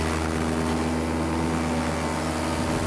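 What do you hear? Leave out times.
Paramotor's single-cylinder two-stroke engine and propeller running steadily in flight, heard close up from the harness.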